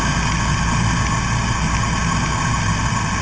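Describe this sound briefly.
Cessna light aircraft's engine running steadily at low power on approach, heard from inside the cockpit.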